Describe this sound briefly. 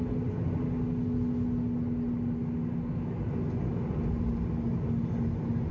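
Cabin noise of a Boeing 737 MAX 8 taxiing, its CFM LEAP-1B engines running at taxi power.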